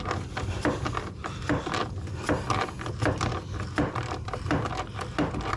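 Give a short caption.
Metal hand tools clicking and clinking irregularly against a bolt and the surrounding parts as a wrench with a socket and extension works a hard-to-reach 10 mm fan-shroud bolt, over a steady low hum.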